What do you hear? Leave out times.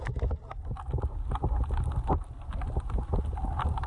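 Sea water around a camera held underwater: a steady, muffled rush and low rumble with scattered clicks.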